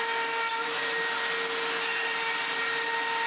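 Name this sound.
router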